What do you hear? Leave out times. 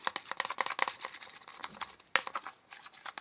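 Glue with black tempera paint being stirred with a stick in a plastic bowl.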